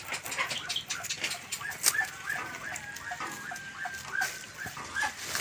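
A Muscovy duck and a chicken fighting in dry leaves: faint scuffling and rustling, with a run of short, squeaky bird calls about two a second through the middle.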